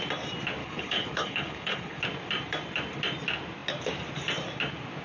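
A metal spoon stirring thickening milk in a steel saucepan, clinking against the pan about three or four times a second, each click with a short metallic ring.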